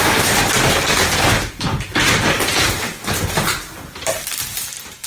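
Rustling and light knocks of packaging and shopping-bag contents being handled and rummaged through, busy for about four seconds and then quieter.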